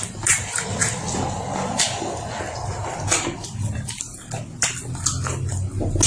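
Close-up chewing of soft, sticky carrot fufu with slimy ogbono soup: scattered wet mouth clicks and lip smacks, over a faint low hum.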